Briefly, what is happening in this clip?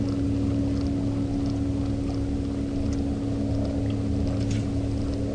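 Boat motor running at low speed: a steady, even hum that does not change, with a few faint ticks over it.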